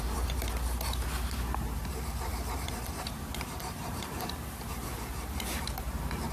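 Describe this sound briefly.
Stylus nib tapping and stroking on the screen of a Huion Kamvas GT-191 pen display: faint, irregular ticks over a low steady hum.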